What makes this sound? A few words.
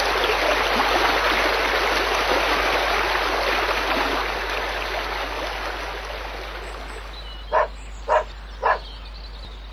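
flowing water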